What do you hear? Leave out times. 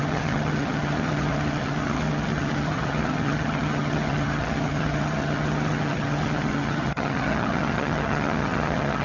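Automatic car wash tunnel machinery running: a loud, steady mechanical hum over an even hiss.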